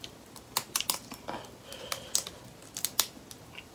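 Shell of a spicy boiled crayfish being cracked and peeled by hand: a scattering of faint, sharp clicks and crackles at irregular moments.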